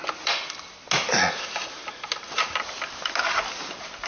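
Hand tools working the screws of a scooter's transmission cover: scattered metallic clicks and small taps, with a sharper knock about a second in.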